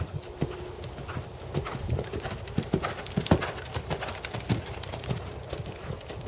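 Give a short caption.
Hoofbeats of a black Percheron/Thoroughbred gelding moving under saddle on a dirt arena, a run of dull thuds.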